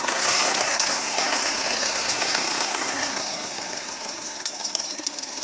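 Tractor engine running as it hauls a loaded log trailer over rough forest ground, with a faint whine about half a second in and a few sharp knocks or rattles past the middle.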